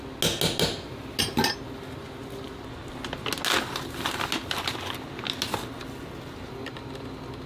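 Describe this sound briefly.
Sharp clicks and taps of a utensil against dishes while a bowl of shaved ice is being topped, in short runs.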